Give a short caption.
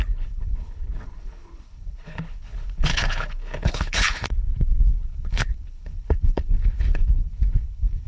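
Scraping and rubbing noise on the camera with scattered knocks and a low rumble, as the camera is handled and brushes against cloth.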